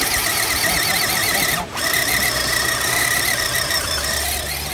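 Electric motor and gearbox of an RC scale crawler whining under throttle as it works through deep mud. The whine wavers, drops out briefly about one and a half seconds in, then picks up again and fades near the end.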